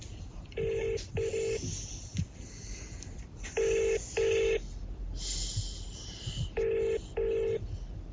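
A telephone ring tone in a double-ring cadence: two short rings, repeated three times about three seconds apart. Faint hiss and a few soft knocks sound between the rings.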